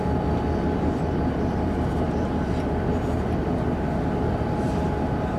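Locomotive running with a steady low rumble and a faint steady whine, starting abruptly a moment in.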